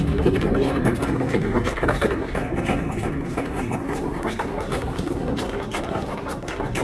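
Anchor windlass hauling in the anchor chain: a steady mechanical run with many small clicks of chain links.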